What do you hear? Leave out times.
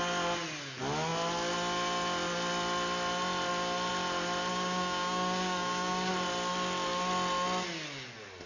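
Ryobi EKK-2620 26 cc two-stroke brush cutter engine revving high.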